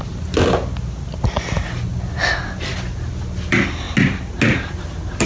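Handling noise from a phone being carried across a carpeted room: a handful of short, sharp clicks and taps, three of them about half a second apart past the middle.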